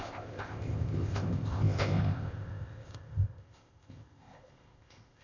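Pull-down attic hatch and folding metal attic ladder being lowered: a noisy sliding and rumbling run for about three seconds, loudest just before it fades. A few light knocks and clicks follow as the ladder settles.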